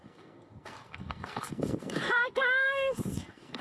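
Footsteps crunching on gravel, then a loud, high, wavering drawn-out vocal call about two seconds in that lasts just under a second.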